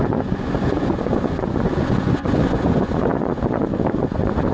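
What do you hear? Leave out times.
Steady engine hum of heavy lifting machinery.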